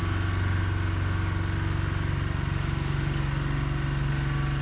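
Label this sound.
engine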